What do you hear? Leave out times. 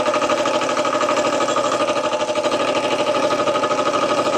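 Milling machine running steadily with a gear cutter taking a half-depth cut through a gear blank.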